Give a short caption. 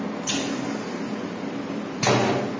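Bench-top heat sealing machine working on a laminated plastic pouch.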